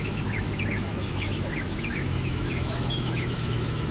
北埔村, Xincheng Township - Birds
Birds, In a small park, Traffic Sound, The weather is very hot
Zoom H2n MS+XY